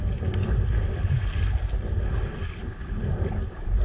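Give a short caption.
A sea kayak under way on choppy water, with wind rumbling on the action camera's microphone.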